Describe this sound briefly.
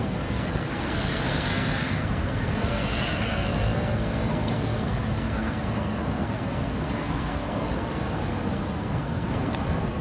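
Road traffic on a city street: a steady low rumble of engines and tyres.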